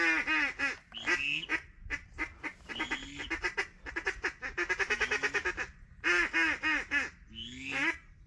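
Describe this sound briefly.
Ducks quacking.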